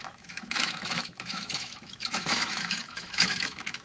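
Hard plastic parts of an Ultimate Optimus Prime transformable toy being handled and pushed together: an irregular run of clicks, rattles and scrapes as the figure is worked into its armour.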